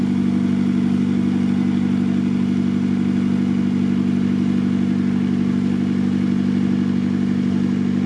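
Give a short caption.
Trailer-mounted, engine-driven flood pump running with a steady, loud drone.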